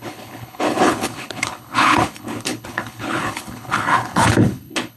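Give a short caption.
Stiff leather pieces and a wooden stirrup handled on a wooden workbench: leather rubbing and flexing.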